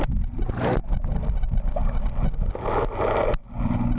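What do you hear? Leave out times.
A boat engine's steady hum.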